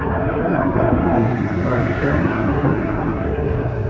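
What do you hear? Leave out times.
Jet airliner climbing out after takeoff, its twin jet engines giving a loud, steady rumble.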